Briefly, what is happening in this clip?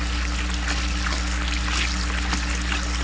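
Water trickling steadily in a backyard spa, with many small laps and splashes from raccoons dabbling and drinking at the edge, over a steady low hum.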